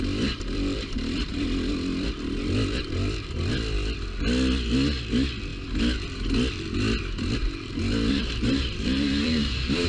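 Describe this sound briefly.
Dirt bike engine revving up and down without a break as the bike is ridden over trail whoops, with clatter and scraping from the bike over the bumps.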